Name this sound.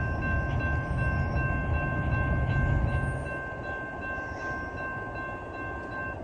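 crossing bell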